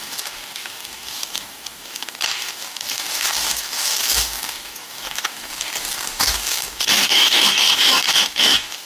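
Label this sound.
saw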